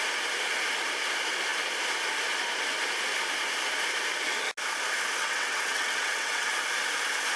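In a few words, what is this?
river rapids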